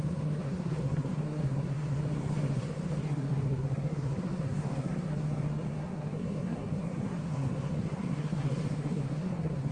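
A ship's engine drone, steady and low, heard aboard the vessel while under way, with a hiss of wind and sea over it.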